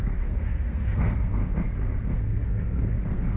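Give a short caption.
TTC streetcar running along its rails, heard from inside at the front: a steady low rumble with a faint high whine and scattered clicks and rattles.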